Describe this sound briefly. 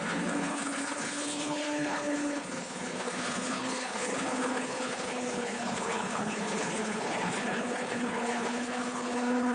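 A field of four-cylinder dirt-track race cars running around the oval, their engines rising and falling in pitch as they accelerate down the straights and lift for the turns.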